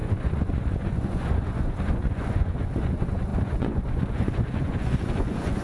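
Wind buffeting the microphone on a moving motorcycle, a loud, steady low rumble.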